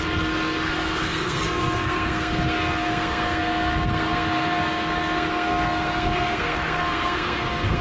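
Claas Jaguar 970 self-propelled forage harvester with its V8 engine under load, chopping sorghum with an Orbis 600 header: a steady whine of several held tones over a rough low rumble.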